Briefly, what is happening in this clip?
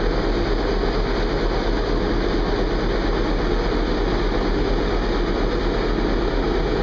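A steady, loud roar of a cruise ship's funnel and deck machinery mixed with wind on the open top deck.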